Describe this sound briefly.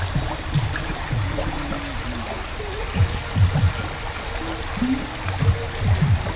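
A shallow stream trickling and babbling over rounded stones, an even watery hiss, with an uneven low rumble underneath.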